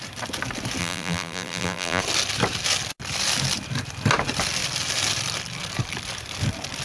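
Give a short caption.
Kitchen knife shaving kernels off a cooked ear of sweet corn onto a wooden tray: a steady crackling rasp as the blade runs down the cob.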